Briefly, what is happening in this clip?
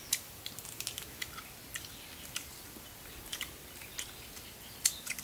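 Close-up chewing and biting of crispy fried tokay gecko.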